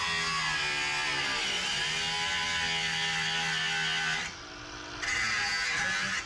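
Cordless angle grinder cutting through metal mounting brackets, a loud grinding hiss with the motor's pitch wavering under load. The cut breaks off for under a second about four and a half seconds in, and briefly again near the end.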